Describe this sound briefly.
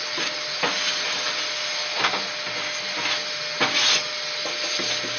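Shop vac running with a steady hiss and a thin whine as its hose nozzle sucks ash out of a pellet grill's fire chamber. The nozzle knocks and scrapes against the inside of the grill a few times.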